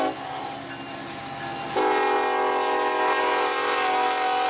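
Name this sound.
train horn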